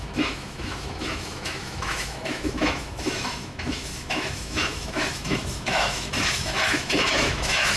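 Kitchen knife scraping and peeling the dry skin off an onion, a run of short scrapes and papery crackles, growing louder near the end.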